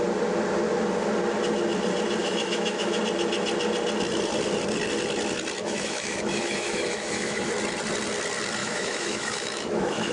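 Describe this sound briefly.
A bowl gouge is cutting into a spalted, partly punky oak blank spinning on a wood lathe, peeling off layers to rough it round. This makes a loud, rough, continuous cutting noise over the lathe's running, with a few short breaks.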